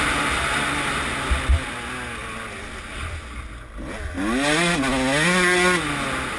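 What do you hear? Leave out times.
Suzuki RM144 two-stroke motocross bike engine heard from the rider's helmet, revving hard and backing off again and again, its pitch climbing through the gears and dropping into corners, with a rushing hiss of air over the microphone. A few sharp knocks cut in along the way.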